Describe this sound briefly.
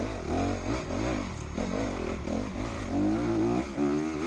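Enduro dirt bike engine heard close up from on the bike as it is ridden hard, revving up and dropping back again and again as the throttle opens and closes through gear changes. Occasional knocks and clatter from the bike over rough ground.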